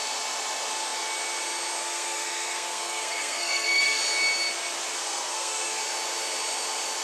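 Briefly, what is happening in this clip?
Table saw running steadily while knotty alder boards are crosscut to length on a sled.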